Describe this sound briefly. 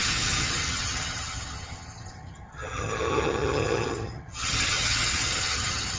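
A man's deep, rhythmic breathing.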